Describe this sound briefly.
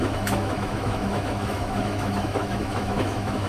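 Hoover Zodiac 12 front-loading washing machine running mid-cycle: a steady motor hum as the drum turns the load.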